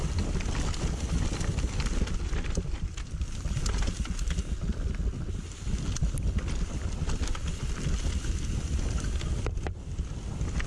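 Wind rushing over an action camera's microphone as a mountain bike rolls fast down a dirt singletrack, with tyre rumble and many small clicks and rattles from the bike over the rough ground. The noise drops briefly about nine seconds in.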